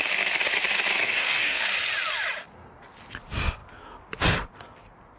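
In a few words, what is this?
chainsaw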